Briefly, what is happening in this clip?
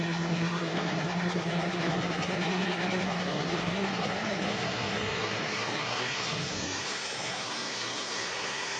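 Pro stock pulling tractor's turbocharged diesel engine running flat out under heavy load while pulling the sled.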